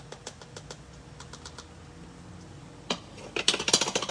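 Light taps and scrapes of a tablespoon against a plastic bottle as reactive dye powder is spooned in. About three seconds in comes a quicker, louder run of small clicks and rattles.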